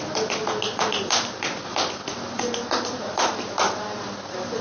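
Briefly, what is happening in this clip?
Oiled hands massaging a bare calf and knee.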